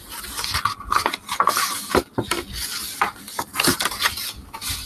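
Soft rubbing and rustling handling noises close to the microphone, with several sharp clicks.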